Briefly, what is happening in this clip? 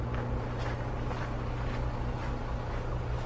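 A steady low engine hum.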